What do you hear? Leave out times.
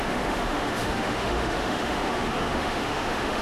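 Steady, loud noise: an even hiss over a low rumble, with no clear rhythm or tone.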